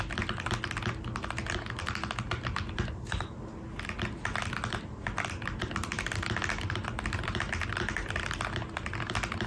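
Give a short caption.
Fast continuous typing on a Keydous NJ68 mechanical keyboard with foam-dampened case, lubed Kailh Box Red linear switches and Akko Chicago PBT double-shot keycaps, the keystrokes running together with short pauses now and then.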